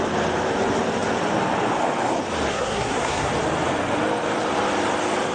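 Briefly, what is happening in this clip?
Modified off-road Toyota Fortuner's engine running hard under load as it drives through deep mud, its note wavering up and down over a steady noisy wash.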